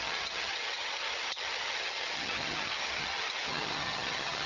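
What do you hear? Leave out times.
Steady rushing noise on a Boeing 737-800 flight deck in descent: airflow and engine noise.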